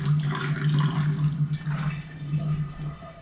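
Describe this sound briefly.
Kitchen tap running into a stainless-steel sink while silicone scrubbing gloves rub over the faucet and basin, with short scrubbing scrapes over the splashing water.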